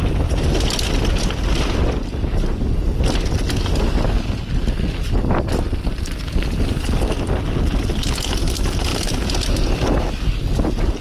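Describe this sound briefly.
Mountain bike running down a dirt trail: wind buffeting the camera microphone over the rumble of tyres on dirt and gravel, with frequent sharp clacks and rattles from the bike over bumps.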